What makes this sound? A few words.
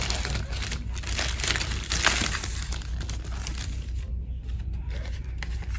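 plastic bag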